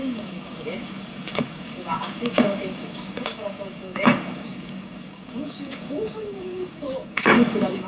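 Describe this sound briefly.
Trading cards being flipped through a stack in the hands: soft sliding with scattered sharp card snaps.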